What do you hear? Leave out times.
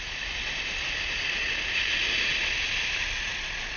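Steady beach ambience: low wind rumble on the microphone over a constant high hiss of surf washing on the shore.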